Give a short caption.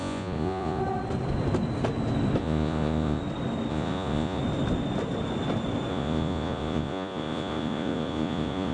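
English Electric Class 40 diesel locomotive running at speed: the engine's drone and the wheels on the track, with a steady high turbocharger whistle that slowly falls in pitch.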